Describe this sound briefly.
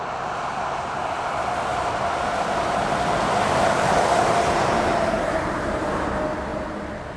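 A box truck passes on the road.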